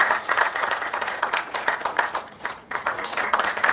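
Audience applauding, many hands clapping at once. The clapping thins briefly just before three seconds in, then picks up again.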